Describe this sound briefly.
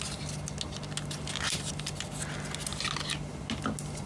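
Hands crinkling and tearing open clear plastic packaging around cosmetics, dense and crackly.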